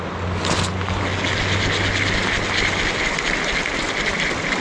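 Steady rush of a fast river flowing over a shallow gravel riffle, with a short scratchy sound just under a second in.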